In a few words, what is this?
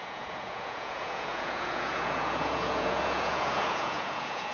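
train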